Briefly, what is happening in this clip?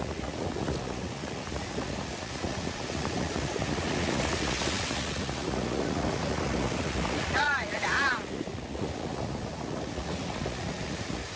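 Ocean surf breaking and washing in around the waders, with wind rumbling on the microphone.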